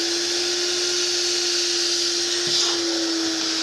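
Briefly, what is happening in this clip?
Fabric-cleaning extraction machine's vacuum motor running steadily with a strong hiss.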